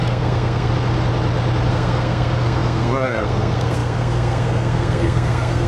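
Steady low drone of fire engines running at the scene, with a constant rushing noise over it. A short voice call cuts through about two and a half seconds in.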